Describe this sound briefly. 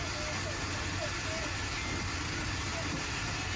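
Passenger train running, heard from an open carriage window.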